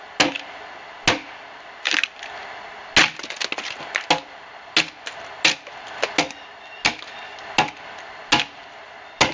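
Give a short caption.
Axe blade chopping repeatedly into the side of a dead, dry ash log, scoring a row of notches before hewing.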